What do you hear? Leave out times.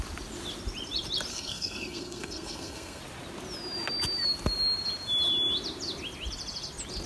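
Small birds chirping in quick runs of short downward-sliding notes.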